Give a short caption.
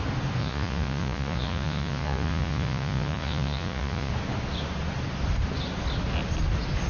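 Garden ambience: small birds chirping in short, scattered calls over a low, steady rumble.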